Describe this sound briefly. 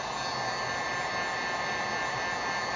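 Handheld heat gun running steadily, its fan blowing hot air over hot-glued motor wires to remelt the glue smooth.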